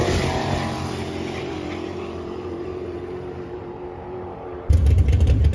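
Drag race car's engine pulling away down the strip, its steady note fading as it gets farther off. About four and a half seconds in, the sound cuts suddenly to a loud, low engine running close by.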